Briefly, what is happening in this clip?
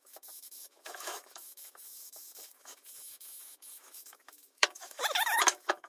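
Aerosol spray can hissing as it sprays the inside of a sheet-metal drawer.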